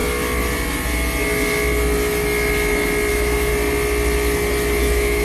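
A steady electrical hum with a higher whine above it, running evenly without change.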